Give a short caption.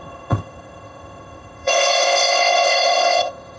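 Mobile phone ringing with an incoming call.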